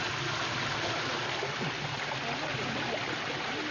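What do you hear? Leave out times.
Small mountain stream, partly iced over, running over granite rocks: a steady rush of flowing water.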